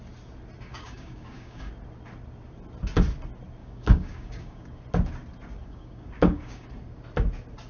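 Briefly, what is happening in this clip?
A door knocking and thudding as a kitten bats at a stuffed Santa decoration hanging on it, knocking it against the door.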